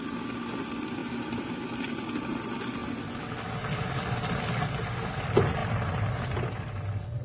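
Noodle soup broth boiling hard in a wide pan, bubbling steadily, with one sharp knock a little past halfway. The bubbling drops away near the end.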